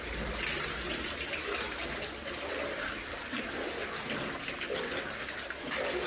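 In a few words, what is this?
water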